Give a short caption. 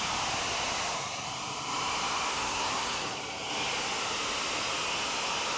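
Pressurised gas jetting out of a leaking underground crude-oil pipeline through a hole in the ground.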